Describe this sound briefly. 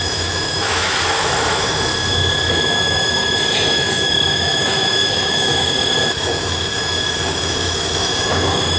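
CMA rapid coordinate drilling machine running a drilling cycle under coolant, with a steady high-pitched whine.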